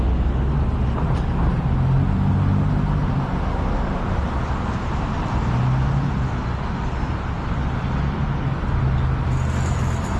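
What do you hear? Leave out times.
City road traffic: vehicles running and passing with a steady low engine rumble and tyre noise.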